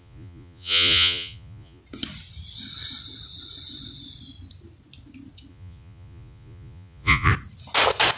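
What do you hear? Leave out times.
Mostly quiet room tone with a person's soft breaths.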